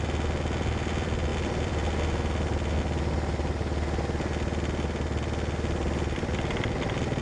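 Kawasaki KLR650's single-cylinder four-stroke engine running steadily at an even riding speed.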